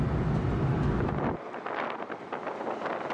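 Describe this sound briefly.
Rally car's engine heard from inside the cabin while driving in traffic, running with rises and falls in pitch.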